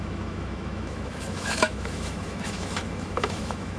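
Light metallic clicks and clinks of the release tool and hydraulic quick coupler being handled against the aluminium shore rail just after the coupler is disconnected, the sharpest click a little under two seconds in, over a steady low machine hum.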